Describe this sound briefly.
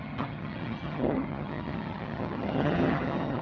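Water jets of a large show fountain firing and rushing, heard as a steady rumble from far off.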